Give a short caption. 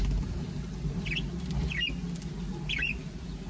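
Mixed flock of lovebirds, budgerigars and cockatiels chirping.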